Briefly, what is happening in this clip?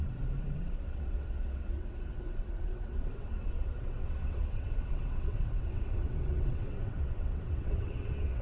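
Steady low rumble of a car's engine and tyres heard from inside the cabin in slow traffic.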